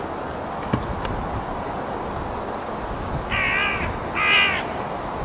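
A crow cawing three times, about a second apart, in the second half, over faint steady background noise.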